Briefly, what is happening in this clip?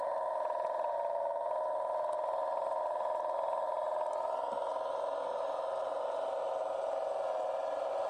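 Recorded Kenworth truck engine sound from an RC sound video, played back through a tiny metal-cone speaker. It is tinny, with no bass.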